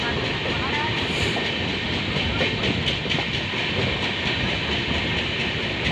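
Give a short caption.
Running noise of the Kerala Express passenger train, its coach wheels moving steadily over the rails, heard loud from an open coach doorway.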